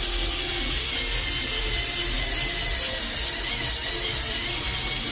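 Lego Technic 8297 Off-Roader's electric winch reeling in its cable: a steady, noisy whir of the motor and its gear train, with a faint wavering whine.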